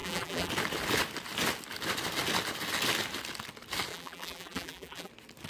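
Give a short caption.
Ridged potato chips being crushed and ground up by hand: a steady crinkling, crunching crackle.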